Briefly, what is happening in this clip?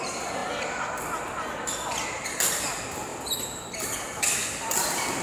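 Badminton rackets hitting a shuttlecock in a doubles rally: repeated sharp hits at irregular spacing, echoing in a large hall.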